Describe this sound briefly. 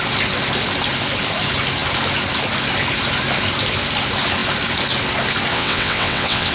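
Water from a small fountain aerator spraying up and falling back onto a fish tank's surface in a steady splashing patter.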